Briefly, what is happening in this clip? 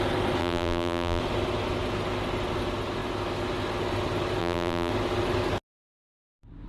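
The 2012 Dodge Charger SRT8 Super Bee's 6.4-litre HEMI V8 running steadily under a constant low rumble.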